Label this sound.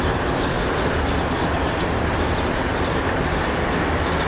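bird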